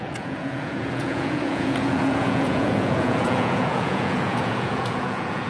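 A motor vehicle passing by: engine and road noise that swells to a peak about two and a half seconds in, then fades away.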